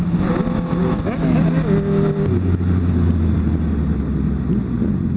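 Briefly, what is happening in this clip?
Honda CB650F inline-four motorcycle engine heard from the bike itself.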